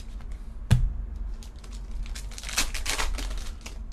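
Pokémon trading cards being flicked through by hand: one sharp snap about a second in, then a quick run of crisp card-on-card clicks and rustles near the end.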